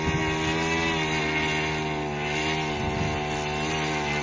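Twin brushless electric motors (NTM Prop Drive 3536, 1400 kV) turning 8x4 propellers on a radio-controlled model biplane, whining steadily as it taxis on grass. The pitch wavers slightly.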